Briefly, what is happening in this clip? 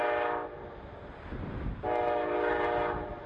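Amtrak locomotive horn sounding a chord in three blasts at a grade crossing.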